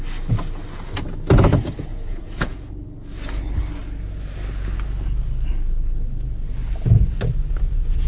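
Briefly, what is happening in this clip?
Car driving, heard from inside the cabin: a steady low rumble of engine and road noise, with a few sharp knocks.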